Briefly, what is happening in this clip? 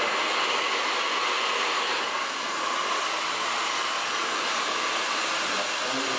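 Handheld hair dryer running steadily, blowing hot air onto hair wound around a round brush to heat-set it.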